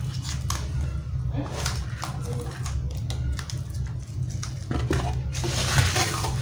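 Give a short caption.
Masking tape being peeled off the roll and wrapped around the sticks of a plastic fan handle, with light clicks and rustles of handling.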